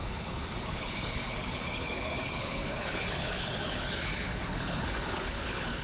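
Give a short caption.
Tracked armored military vehicle on the move: a loud, steady engine drone with a few faint whining tones that waver slightly in pitch.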